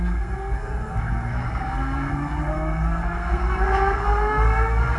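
Geec eco-marathon car accelerating from a standstill: its drivetrain whine, several thin tones, climbs steadily in pitch over a constant low rumble of road and wind noise at the onboard camera.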